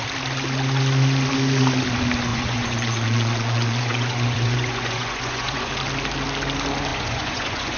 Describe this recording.
the city, the country & me: may 7, 2011